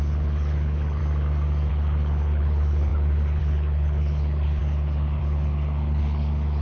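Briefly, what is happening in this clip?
A steady, low mechanical hum, like a motor or engine running, unchanging throughout.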